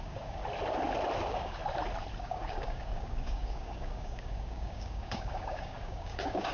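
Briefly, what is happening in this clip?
Muddy pond water sloshing and splashing as several people wade through it and dig mud by hand, with a few sharper splashes.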